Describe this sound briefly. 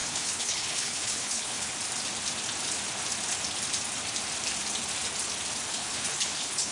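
Heavy rain falling steadily onto wet, puddled pavement: a dense, even hiss with scattered sharp ticks of close drops.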